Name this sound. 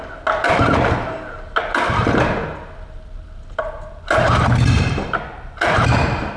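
outboard motor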